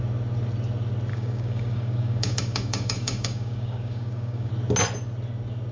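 Kitchenware clinking at a stove: a quick run of about six light clicks, then a louder ringing clank near the end, over a steady low hum.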